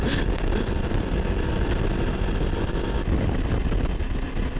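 Yezdi Adventure motorcycle cruising at highway speed: a steady rush of wind over the on-board mic, mixed with the single-cylinder engine and tyre noise.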